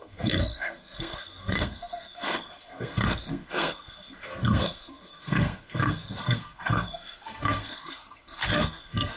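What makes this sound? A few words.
pig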